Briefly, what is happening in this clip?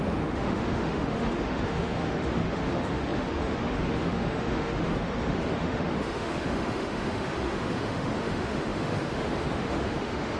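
Steady rush of a waterfall and river in a narrow rocky gorge.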